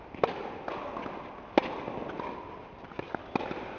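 Tennis balls being struck by rackets and bouncing during a doubles rally: a series of sharp pops, the loudest just under two seconds in and a quick cluster of three a little past three seconds.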